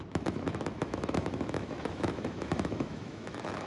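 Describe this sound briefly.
Fireworks bursting at close range: a dense, rapid crackling of many small sharp reports.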